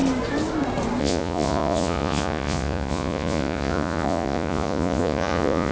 Nakamise-dori, Kawasaki Daishi
One of the ‘100 Soundscapes of Japan’ is the small street that leads to Kawasaki Daishi, a famous temple that travellers along the Tōkaidō would often take the time to visit. I happened to visit during a quieter day it seems, but the sweets being hand-made on either side of me still provided a unique listening experience as I approached the large temple. ‘Rat-tat-ratatat-rat-tat-ratatat...’